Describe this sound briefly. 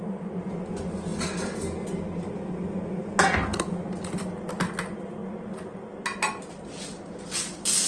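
Kitchen handling of a plastic jar of dry green lentils and a stainless steel bowl: scattered clicks and knocks of the jar and its lid on the counter.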